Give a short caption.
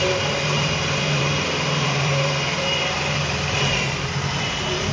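Electric hand drill running steadily under load, its bit boring the lock mortise into the edge of a wooden door through a clamped mortising jig.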